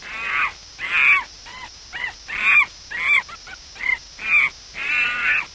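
Monkey calls: a rapid series of shrill cries, about a dozen, mostly short with a couple of longer drawn-out ones, spaced roughly half a second apart.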